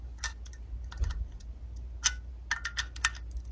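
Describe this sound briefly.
Screwdriver driving small screws into the rear housing of a Ford alternator: faint, irregular light metal clicks and ticks.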